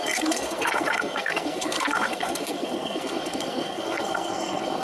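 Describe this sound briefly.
Scattered clicks and light knocks of hands working on the fittings and wiring of a Ford Barra inline-six engine, over a steady background noise.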